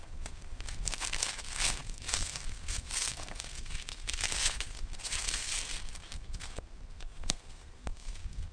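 Gloved hand scraping and sweeping dry leaf litter and twigs across the forest floor: a run of irregular rustling, crackling strokes, with one sharp snap or click about seven seconds in and a quieter stretch near the end.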